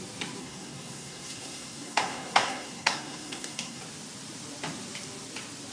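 Food sizzling on a teppanyaki griddle while metal spatulas clank and scrape against the hot iron plate. Three loud, ringing clanks come in quick succession a little under two seconds in, with lighter taps around them.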